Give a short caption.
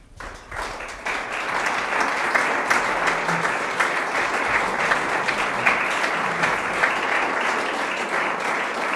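Audience applauding.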